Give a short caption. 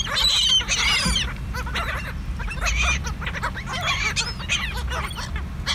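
A feeding flock of laughing gulls, adults and brown juveniles, calling over one another in many short overlapping cries and squawks.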